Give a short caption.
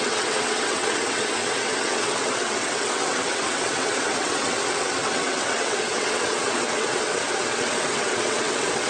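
Handheld electric hair dryer running steadily, a constant rush of blown air as it dries long hair.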